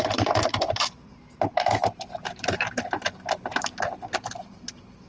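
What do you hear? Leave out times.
Irregular small clicks, taps and clinks of a screwdriver and loose screws as the screws are taken out of a laptop's plastic bottom cover.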